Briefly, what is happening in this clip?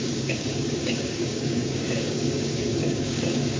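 Sliced green tomatoes and chilies sizzling in hot oil in a wok while a metal spatula stirs them.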